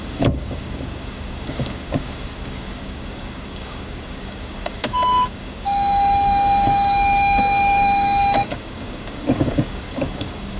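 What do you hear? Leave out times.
Volkswagen Passat B6 park-distance-control warning beeping.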